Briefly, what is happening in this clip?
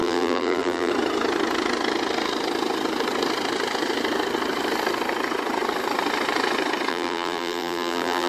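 Air ambulance helicopter coming in to land.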